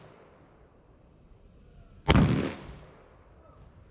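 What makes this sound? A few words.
handgun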